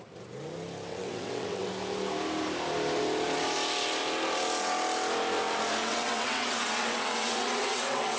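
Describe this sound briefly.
Engine of an off-road race buggy revving hard on a dirt track. Its pitch climbs through repeated upshifts and drops as it slows.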